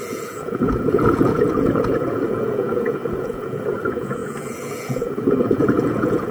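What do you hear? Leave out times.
Scuba diver breathing through a regulator underwater: a short hiss on each inhale.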